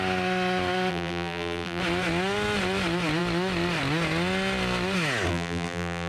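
Stihl 661C two-stroke chainsaw cutting through a log at full throttle. About one and a half seconds in, the engine pitch starts wavering up and down as the chain bites. Near the end it drops and holds lower in the cut.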